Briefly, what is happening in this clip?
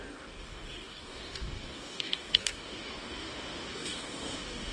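Steady outdoor background noise with a few sharp clicks and ticks.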